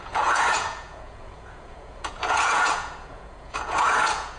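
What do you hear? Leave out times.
A chef's knife drawn repeatedly through a countertop pull-through knife sharpener.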